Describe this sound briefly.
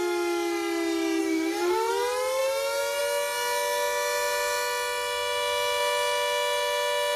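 Secomak CS8 nuclear-warning siren on its weekly test, fairly loud.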